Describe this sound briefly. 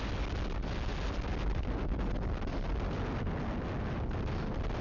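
Strong wind buffeting the microphone on a sailboat under sail, a loud, steady rumble mixed with the rush of water and waves along the heeled hull.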